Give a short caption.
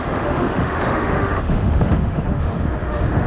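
Heavy wind noise on the microphone and road and traffic noise from a moving electric bike in city traffic.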